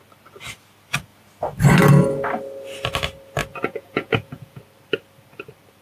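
Small clicks and taps of metal tweezers and a soldering iron being handled on the workbench and set against a circuit board, with one louder metallic clunk about one and a half seconds in that leaves a faint ringing tone for a few seconds.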